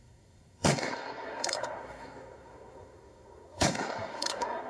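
Two shots from a Heritage Barkeep Boot .22 single-action revolver firing .22 LR, about three seconds apart, each trailing off in echo. A short metallic click follows each shot.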